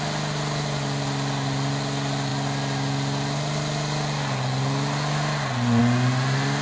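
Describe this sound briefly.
Stock 2004 Dodge Ram 3500's 5.9-litre Cummins turbo-diesel inline-six held at high revs during a burnout, the rear tyres spinning.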